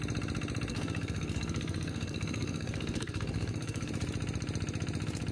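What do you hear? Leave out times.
A small engine running steadily with a rapid, even pulse.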